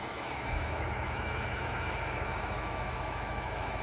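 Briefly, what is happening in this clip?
Handheld electric heat gun running steadily, its fan blowing hot air over a leather sneaker.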